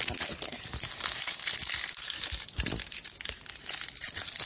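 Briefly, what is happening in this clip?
Foil Pokémon booster-pack wrappers crinkling and crackling as they are handled and torn open.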